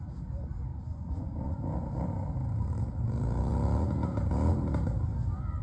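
Vehicle engine revving, climbing in pitch from about three seconds in and loudest near five seconds before easing off, over a steady low rumble.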